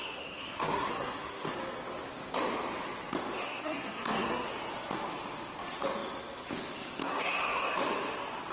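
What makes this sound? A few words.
tennis ball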